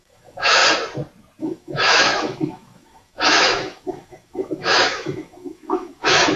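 A man blowing up a vinyl inflatable raft by mouth: five faint breaths at a steady pace, about one every second and a half, with softer low sounds at the valve between them.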